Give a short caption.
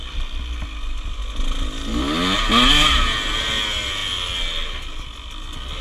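Small dirt bike engine running and revving up repeatedly as it is ridden, about five rises in pitch, with a steady low rumble of wind on the microphone.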